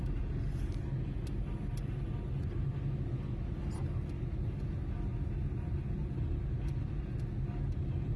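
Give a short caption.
Steady low engine and road rumble of a car heard from inside its cabin while driving.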